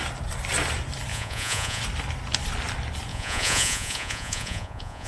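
Tent fabric being handled: intermittent rustling and scraping of the canvas, with one light click, over a steady low hum.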